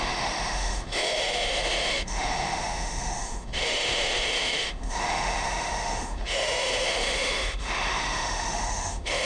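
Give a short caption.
A firefighter breathing through an SCBA face mask.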